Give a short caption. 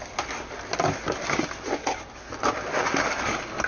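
Packaging rustling and crinkling, with irregular knocks, as a boxed bicycle engine is unpacked and lifted out.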